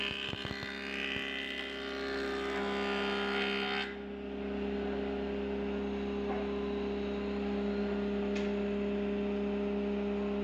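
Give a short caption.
Jointer running with a steady motor hum while its cutterhead planes a board in long passes.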